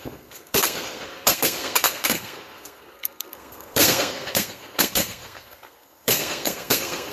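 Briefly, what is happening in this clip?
Brothers Pyrotechnics 'Incredible' 25-shot firework cake firing.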